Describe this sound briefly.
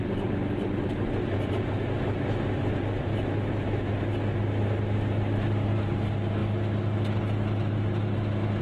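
Goggomobil's two-stroke twin-cylinder engine heard from inside the car.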